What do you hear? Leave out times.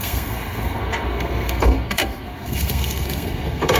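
A car door shutting with a heavy thump, a sharp click just after.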